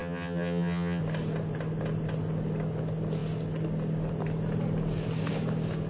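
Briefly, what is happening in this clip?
Silicone spatula stirring and scraping melted marshmallow and butter around a stainless steel bowl in repeated strokes, over a steady low hum.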